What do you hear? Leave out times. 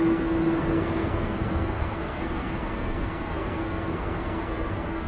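The four jet engines of a Boeing 747-400 running.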